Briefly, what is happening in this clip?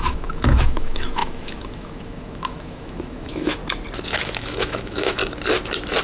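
Close-up eating sounds of a lettuce, tomato and cheese sandwich: crisp bites and steady crunchy chewing of the lettuce and bread.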